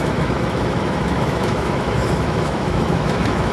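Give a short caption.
A big fan blowing with a steady rushing hum.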